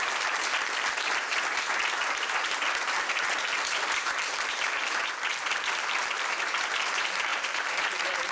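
A small crowd of people applauding steadily, many hands clapping together without a break.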